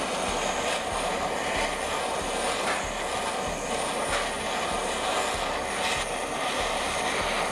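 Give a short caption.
Handheld gas-cartridge torch burning with a steady hiss, its flame heating a steel pulley's hub for a hot fit onto a motor shaft.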